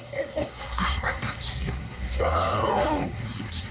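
An animal's long pitched call, rising and then falling, a little over two seconds in, among short high chirps and a low rumble.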